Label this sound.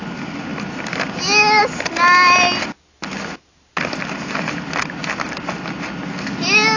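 child voice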